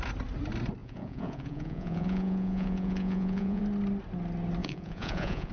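Mercury Grand Marquis 4.6-litre V8, running on cooking oil in place of engine oil, heard from inside the cabin under hard acceleration. The engine note climbs, holds steady for about two seconds, then drops about four seconds in. A single sharp click follows.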